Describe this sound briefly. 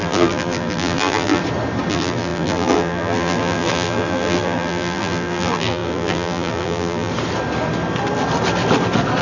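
Food-preparation clatter: irregular clicks and knocks of utensils and containers over a steady hiss.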